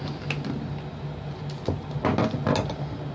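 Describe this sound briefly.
A roll of clear sticky tape being handled and pulled: scattered light clicks.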